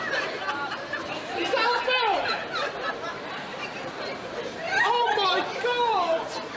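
Voices: a man exclaiming and talking in two louder spells, about one and a half seconds in and again about five seconds in, over background chatter.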